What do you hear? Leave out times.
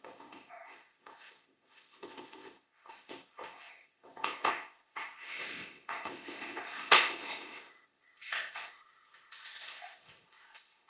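Plastic housing parts of a computerized embroidery machine being handled and fitted back on.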